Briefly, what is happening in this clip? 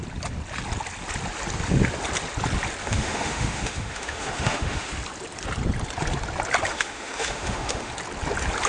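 Shallow river water sloshing and splashing around a landed paddlefish held in the shallows.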